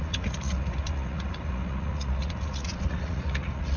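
Scattered light clicks and crinkles from handling a paper-wrapped burrito and fries with long acrylic nails, over a steady low rumble inside the car.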